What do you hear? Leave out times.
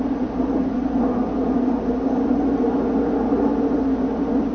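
HO-scale model electric locomotives running with a train of hopper cars: a steady mechanical hum from the motors, gearing and wheels on the track.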